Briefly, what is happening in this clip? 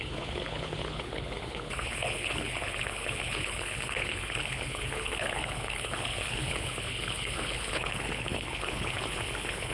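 Chira piyaju (flattened-rice and onion fritters) deep-frying in hot oil in a pan.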